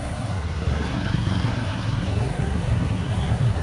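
Steady low rumble of road traffic outside a busy entrance.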